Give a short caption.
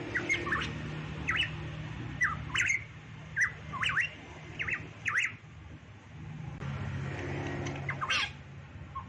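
Variable pitohui calling.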